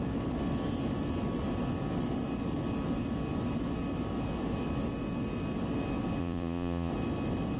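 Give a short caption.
Airbus A320's CFM56-5B turbofan engines heard inside the cabin from a seat over the wing during the climb after take-off: a steady, loud roar with a few steady whining tones over it.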